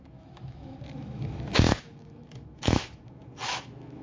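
Three short, sharp metallic clacks about a second apart, the loudest first, as metal hand tools are picked up and set down.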